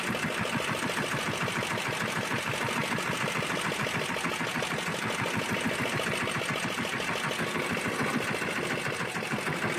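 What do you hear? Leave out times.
Fishing boat's engine idling, a fast, even chugging beat.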